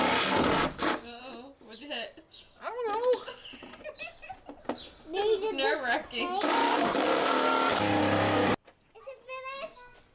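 Handheld power saw cutting through the sheet-steel side panel of a Mercedes Sprinter van. It runs loudly for about a second and stops, then starts again about two-thirds of the way in and cuts off suddenly after about two seconds. The new tool keeps stopping mid-cut, and the user is not sure why.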